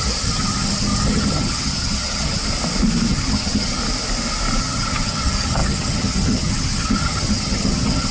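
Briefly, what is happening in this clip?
A steady, high-pitched chorus of cicadas over the uneven low rumble of bicycle tyres rolling on a dirt trail, with wind on the handlebar-mounted camera's microphone.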